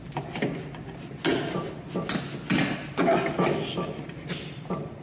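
Polished stainless-steel exhaust pipes clinking and knocking against each other and their clamps as the center muffler section is pushed onto the downpipes by hand: a handful of separate sharp metallic knocks over several seconds.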